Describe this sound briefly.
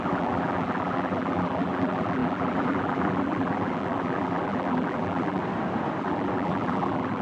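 Steady drone of distant diesel engines and heavy machinery, an even mechanical noise with no distinct knocks or bangs.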